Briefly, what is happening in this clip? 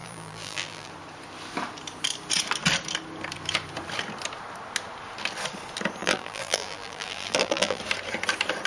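Hands handling a plastic fan and its power cord inside a wooden box: irregular clicks, knocks and rustles, over a steady background hiss.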